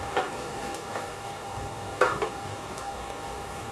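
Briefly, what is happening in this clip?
A spoon stirring a pan of sauce cooking on the stove.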